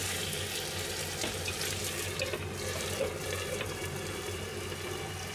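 Rice, chicken and vegetables sizzling and bubbling steadily in a frying pan over a high gas flame, the bottom left to catch into a crisp scorched crust (okoge). A few light clicks and knocks come as a glass lid is put on the pan.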